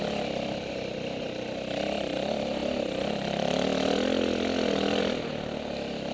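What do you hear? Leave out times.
KTM 450 dirt bike's single-cylinder four-stroke engine running under throttle, revving up and falling back again and again.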